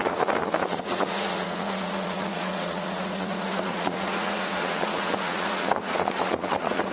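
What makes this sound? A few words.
boat motor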